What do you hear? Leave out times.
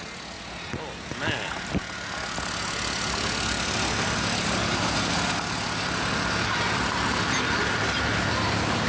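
Busy city street ambience: traffic and the chatter of passers-by.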